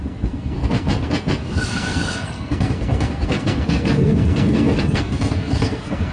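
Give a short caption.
HCMT (High Capacity Metro Train) electric suburban train passing close by: its wheels clatter over the rail joints in a steady repeating rhythm with many sharp clicks, and a steady high whine runs through most of the pass.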